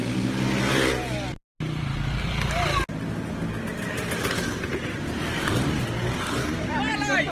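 A vehicle engine running close by as traffic passes, with people shouting and whooping; the sound cuts out for a moment about one and a half seconds in.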